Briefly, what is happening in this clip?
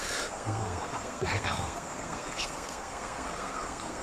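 A steady, high-pitched insect chorus over a soft background hiss.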